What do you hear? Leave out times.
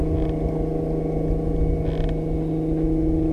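Electric Minn Kota PowerDrive bow-mount trolling motor running with a steady hum of several even tones over a low rumble.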